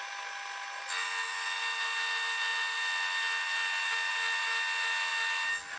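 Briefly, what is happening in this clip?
Milling machine spindle running with a dovetail cutter taking a cut in a metal block.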